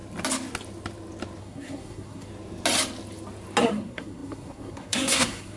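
A utensil scraping and clinking against a red enamelled cooking pot as pasta is scooped out, with several short, sharp knocks spread through the scraping.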